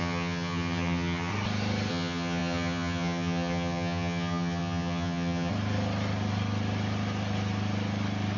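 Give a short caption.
Hydraulic power unit of a forklift solid-tyre press running steadily as the ram pushes down on a pusher cylinder to press the rim out of a 700-12 solid tyre. A loud, even, low hum that stays unchanged throughout.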